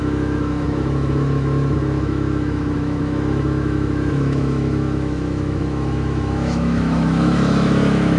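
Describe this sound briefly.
Scheppach SG1400i inverter generator running under the load of a 240-volt fridge, its engine speed drifting up and down.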